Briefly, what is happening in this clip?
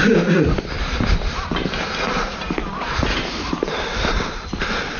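Footsteps of a person walking along a stone-paved path, a steady run of short hard clicks.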